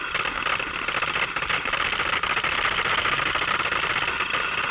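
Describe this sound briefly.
Motorcycle engine running steadily while riding along.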